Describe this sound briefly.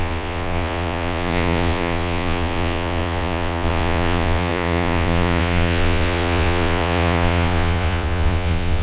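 Strong wind blowing over the microphone: a loud, steady rush with heavy low buffeting and no break.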